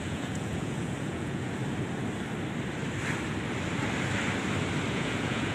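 Sea surf washing on the shore: a steady rushing noise that swells a little about halfway through.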